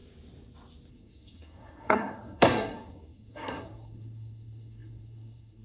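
Metal hand tool, a vernier caliper, being set down on a workbench: two sharp knocks about two seconds in and a softer one a second later.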